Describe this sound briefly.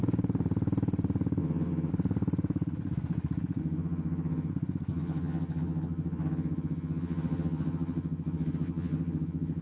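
Royal Enfield motorcycle engine running steadily under way, heard from the rider's own bike with other motorcycles close ahead.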